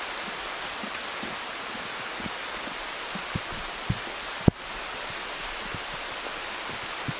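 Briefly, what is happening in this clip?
Rain falling in woodland: a steady hiss with many single drops ticking close by on leaves.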